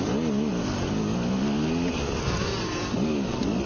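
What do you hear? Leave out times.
Small youth dirt-bike engines revving up and down over and over as they ride a twisting trail, the pitch rising and falling with each blip of the throttle.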